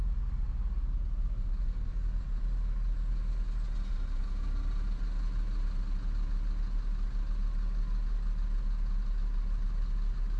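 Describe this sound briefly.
Mercedes-AMG GLA 45's 2.0-litre turbocharged four-cylinder engine and tyre noise while driving, a steady low drone.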